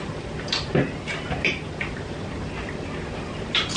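Forks clinking and scraping on ceramic plates while people eat: a scatter of short sharp ticks, with a brief low vocal sound about half a second in.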